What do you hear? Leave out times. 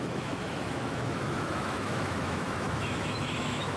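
Heavy scooter traffic heard from the back of a moving motorbike: the steady drone of small motorbike engines under road and wind noise.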